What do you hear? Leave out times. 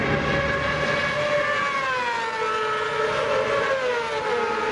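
A racing engine at high revs passing by.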